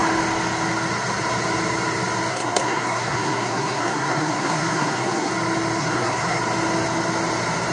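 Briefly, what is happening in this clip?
Electric wood chipper with a 15-amp motor running with a steady whine.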